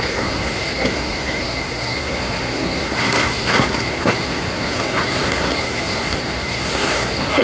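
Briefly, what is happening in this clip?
Crickets chirping in a steady, finely pulsed trill, with faint rustling and a couple of soft knocks.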